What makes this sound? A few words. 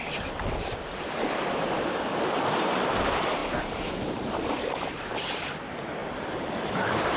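waves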